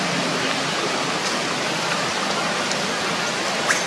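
Steady, even hiss of background noise with no distinct events, and a faint short click just before the end.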